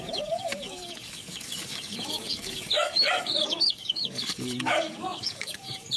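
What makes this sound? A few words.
chicks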